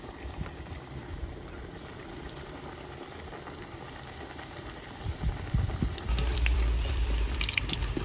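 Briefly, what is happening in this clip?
Samosas deep-frying in hot oil in an aluminium pot, the oil sizzling and bubbling steadily.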